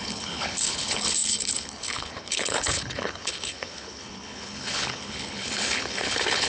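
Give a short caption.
Footsteps and rustling through tall grass and brush, a run of irregular crunches and swishes over a steady outdoor hiss.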